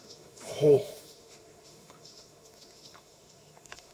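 A man's short, surprised "Oh" just under a second in, then faint outdoor quiet broken by a few light clicks.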